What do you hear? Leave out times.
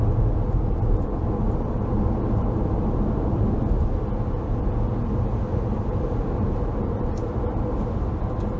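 Interior road noise of a 2011 Opel Astra J 1.6 turbo four-cylinder petrol car on the move, picked up by a windscreen-mounted dash cam's built-in microphone: steady engine hum and tyre rumble.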